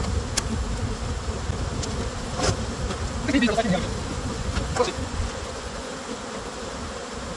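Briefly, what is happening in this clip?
Honey bees from an opened swarm trap buzzing steadily as their frames are handled.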